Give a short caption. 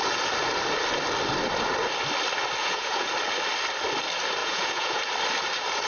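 Water swishing and splashing around an elephant's legs as it wades through a shallow river.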